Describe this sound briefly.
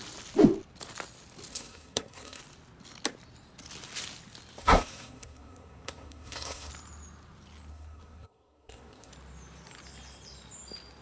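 Outdoor ambience.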